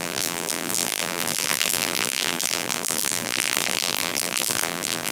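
Moss-filled plastic zip-top bag crinkling in quick, irregular crackles as hands press and fold it around a plant stem.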